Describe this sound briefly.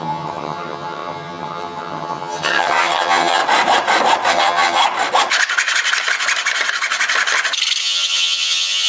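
Hacksaw cutting aluminium extrusion in a plastic miter box with fast strokes.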